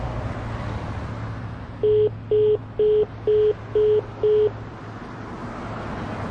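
Mobile phone call tones: six short beeps at one steady pitch, about two a second, heard through the phone while a call fails to connect.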